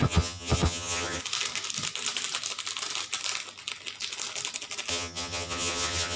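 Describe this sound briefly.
Small paper seasoning sachets being torn open and handled over pizza, a continuous crinkling and rustling of paper.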